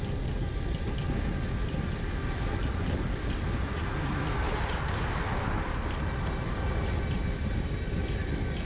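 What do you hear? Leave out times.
Wind buffeting the GoPro Hero 8's microphone and tyre rumble from an e-bike on the move, with scattered rattling clicks and a faint steady whine.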